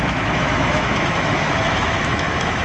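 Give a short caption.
Heavy vehicle engine running.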